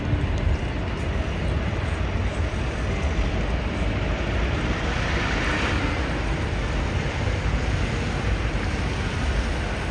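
Street traffic noise with wind buffeting the microphone in low rumbles. Something passes, swelling and fading about five to seven seconds in.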